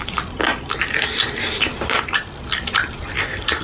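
A person biting and chewing a chicken wing close to the microphone: a string of short, irregular clicks and crunches of teeth on meat and skin.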